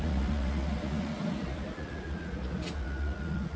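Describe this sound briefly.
Engine running steadily with a low hum, with two short sharp metallic taps.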